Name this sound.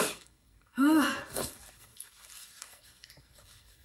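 sneeze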